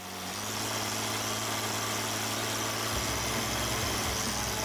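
Old farm tractor's engine running steadily while pulling a harrow to cover seed, with a deeper uneven rumble joining about three seconds in.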